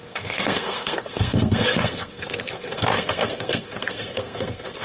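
Hands handling plastic toy packaging to free a small accessory: irregular rustling and crinkling with sharp clicks and taps, starting about half a second in.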